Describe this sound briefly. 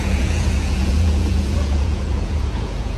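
City street traffic.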